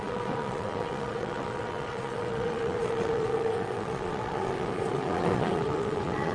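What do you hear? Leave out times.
Enshu Railway 2000-series electric train running along elevated track, heard from inside the driver's cab: steady running noise with a whine that drifts slightly in pitch.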